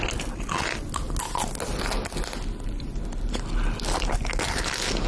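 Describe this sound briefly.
Close-miked crunching and chewing of tanghulu, fruit on a skewer coated in a hard candy shell, the sugar glass cracking with many irregular crisp crunches.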